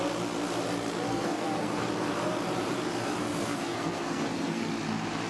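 Pack of racing dirt karts with Briggs & Stratton Animal single-cylinder four-stroke engines running at race speed, their engines overlapping in a steady drone.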